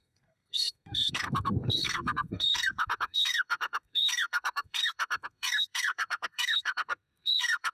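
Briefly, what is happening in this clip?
Grey francolin (teetar) calling.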